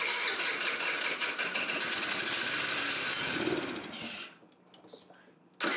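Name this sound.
scooter engine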